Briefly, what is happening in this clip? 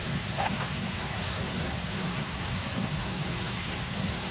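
Outdoor ambience: a steady low rumble under a thin, steady high whine.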